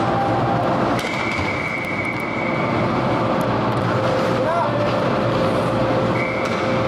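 Ice rink ambience during a hockey game: a steady din of indistinct voices and hall noise, with a few sharp knocks. Two brief high steady tones sound, the first about a second in and the second near the end.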